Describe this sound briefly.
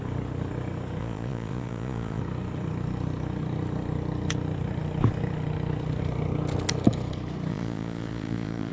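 Small boat engine running steadily, with scattered sharp clicks and knocks over it.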